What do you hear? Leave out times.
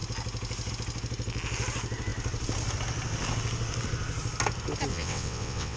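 Motorcycle engine idling steadily with a fast, even pulse while the bike stands still.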